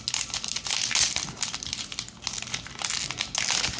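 Trading-card booster pack wrapper crinkling and crackling as it is picked and torn open by hand, in many quick irregular crackles.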